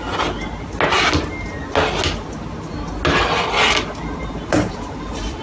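Black slotted spatula scraping and knocking against a cutting board and a nonstick wok as chopped garlic is pushed into the pan and stirred with the onions. About five sharp knocks, with a longer scrape a little past the middle.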